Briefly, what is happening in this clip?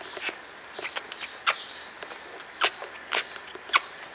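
Newborn puppies squeaking.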